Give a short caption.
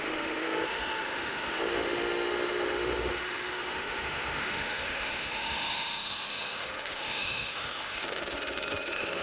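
Small gasoline engine of a motorized bicycle running under way, its buzz rising and falling in pitch with the throttle, over a rough rumble of wind on the microphone.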